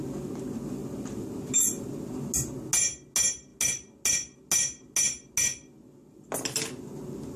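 Hammer striking metal: a lighter hit, then about eight sharp ringing blows at roughly two a second, and a final double knock near the end.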